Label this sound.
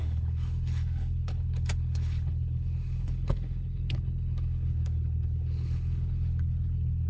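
car engine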